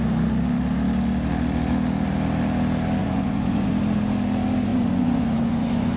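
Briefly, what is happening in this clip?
Ferrari V8 engine revved repeatedly, its pitch rising and falling in several blips.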